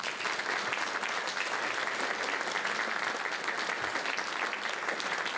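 A congregation applauding: many hands clapping, breaking out suddenly and staying loud and steady.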